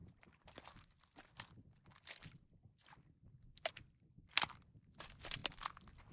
Aminteo, Greece - Ancient lake of petres